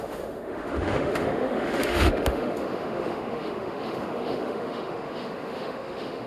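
A few handling knocks in the first seconds, then a small spinning reel being wound, with faint regular ticking about three times a second over steady wind and water noise.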